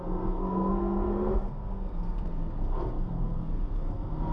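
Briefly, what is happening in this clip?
Ferrari California T Handling Speciale's twin-turbo V8 accelerating hard, its note rising again and again and dropping at each upshift. It is heard partly from beside the exhaust tailpipes and partly from inside the cabin.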